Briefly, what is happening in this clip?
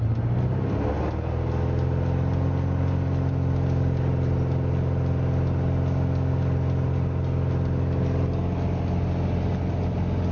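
Single piston engine and propeller of a Piper Arrow light aircraft running steadily, heard from inside the cockpit.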